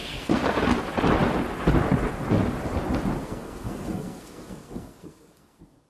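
Thunderstorm: heavy rain with rolling thunder and several sharp cracks in the first half, fading out to silence over the last two seconds.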